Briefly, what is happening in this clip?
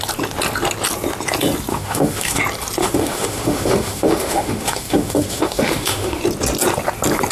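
Close-miked eating sounds: chewing, lip smacks and many small wet clicks as soft fufu with vegetable soup and meat is eaten by hand.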